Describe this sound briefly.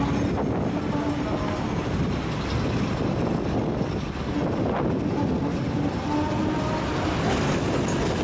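Hong Kong double-decker tram running along its street rails: a steady rumble of wheels and motor, with city traffic, buses among it, going by around it.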